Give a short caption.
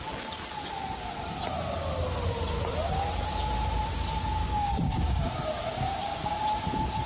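A siren wailing: it holds a high pitch, slides down and climbs back up, several times over.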